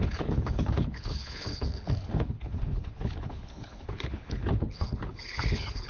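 Water slapping and splashing against a small fishing boat's hull, with scattered knocks and rattles.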